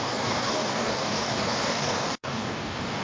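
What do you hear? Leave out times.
Fountain jets splashing into a pool: a steady rush of falling water.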